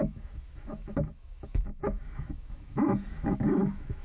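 A toddler making loud short vocal noises in bursts, the longest near the end, with a sharp knock on a cardboard box partway through.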